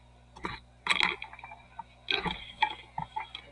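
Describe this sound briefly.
Handling noise: a scattered series of clicks, taps and short rattles as the camera and its mount are adjusted and moved, ending with a sharp click.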